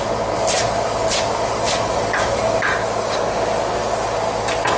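Chef's knife chopping cilantro and green onions on a wooden cutting board, a stroke a bit less than twice a second, stopping about three and a half seconds in. A single knock comes near the end.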